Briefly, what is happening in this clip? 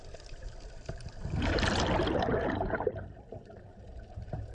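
Scuba diver breathing through a regulator underwater: a short hiss of inhalation.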